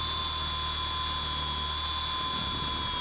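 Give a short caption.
Electric motors and rotors of a WLToys V912 RC helicopter in flight, recorded up close by the camera mounted on it.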